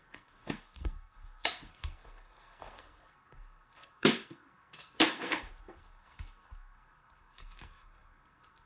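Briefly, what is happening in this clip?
Hands opening a cardboard trading-card box and sliding out the card pack: scattered short scrapes, taps and rustles of cardboard.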